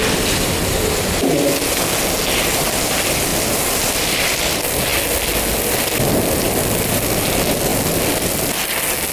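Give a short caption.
Water from a garden hose spraying and splashing onto a wet concrete floor, a steady hiss of splashing water.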